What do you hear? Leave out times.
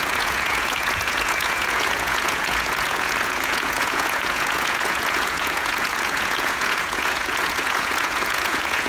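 Theatre audience applauding steadily, many hands clapping at once.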